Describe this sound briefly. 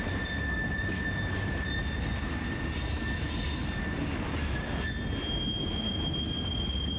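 Freight cars rolling slowly past, their steel wheels rumbling steadily over the rails, with high-pitched squeals coming and going throughout.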